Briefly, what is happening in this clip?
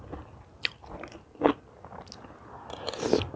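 Close-up eating sounds: crisp lettuce leaf wrapped around spicy seafood salad being bitten into, crunched and chewed in many sharp crackles.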